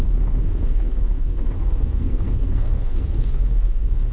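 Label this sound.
car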